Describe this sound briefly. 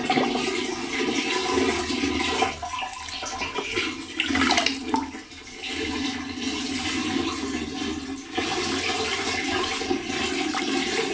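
Green-dyed water swirling in a whirlpool and draining down a central funnel: a continuous rushing, flushing sound.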